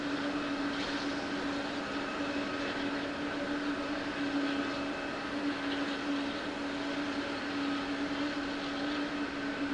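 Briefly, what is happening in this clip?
Japan Airlines Airbus A350's Rolls-Royce Trent XWB engines at takeoff thrust.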